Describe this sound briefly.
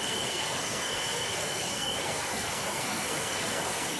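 Boeing 727's Pratt & Whitney JT8D turbofan engine running on the ground: a loud, steady jet rush with a whine on top.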